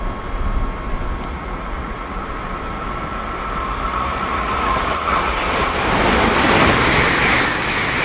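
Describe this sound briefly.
Tokaido Shinkansen N700-series train approaching and running past at speed.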